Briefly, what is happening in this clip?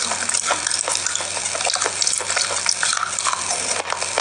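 Loud, close-miked crunching and chewing of dry, crumbly biscuit bars, a dense crackle of small crunches throughout.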